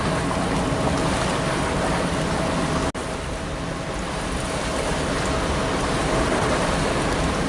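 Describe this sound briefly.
Gusty wind buffeting the microphone, a dense steady rush heaviest in the low end, with a faint steady hum underneath.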